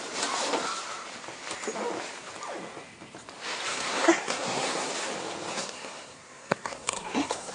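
Rustling and scraping handling noise from a phone camera being carried and moved about, with a few sharp knocks near the end.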